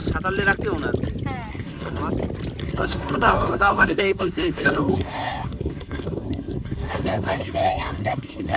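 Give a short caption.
Water sloshing and splashing in an aluminium basin as hands rub and turn cut fish pieces to wash them, under voices talking through most of it.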